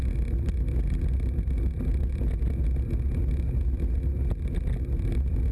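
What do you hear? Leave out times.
Wind rumbling steadily on the microphone of an action camera mounted on a moving road bike, a loud, unbroken low rumble.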